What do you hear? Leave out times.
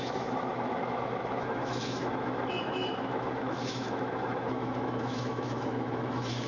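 Tap water spraying steadily onto green onions in a bowl.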